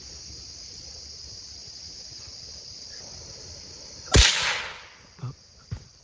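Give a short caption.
A steady high insect drone.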